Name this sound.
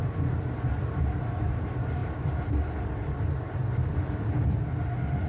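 electric train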